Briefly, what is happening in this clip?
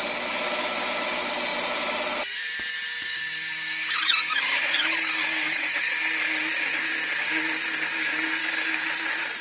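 Ninja Creami ice cream maker running its Ice Cream program on a pint of frozen ice cream base.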